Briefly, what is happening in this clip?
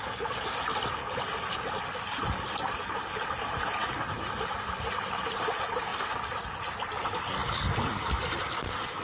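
Water rushing and churning steadily where a flow pours into a narrow canal.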